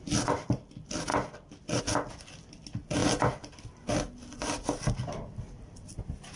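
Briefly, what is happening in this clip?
Kitchen knife slicing a white onion into half-moons on a wooden cutting board: a series of irregular knife strikes against the board.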